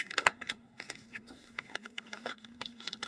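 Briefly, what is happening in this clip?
Black paper envelope being opened and unfolded by hand.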